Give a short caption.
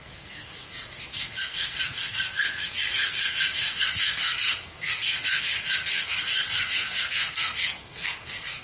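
Hacksaw cutting through an orange PVC drain pipe: steady back-and-forth rasping strokes in several runs with short pauses.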